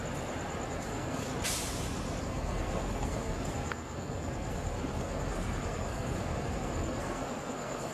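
Diesel locomotive rumbling steadily out of view, with a sudden sharp hiss of air from its brakes about one and a half seconds in.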